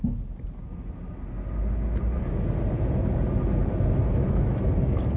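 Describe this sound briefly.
Car driving slowly on a dirt track, heard from inside the cabin: a steady low rumble from the engine and tyres.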